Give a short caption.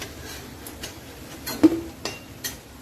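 Steel spatula clinking and scraping against a metal kadhai while fried banana koftas are lifted out of the oil, over the faint sizzle of hot oil.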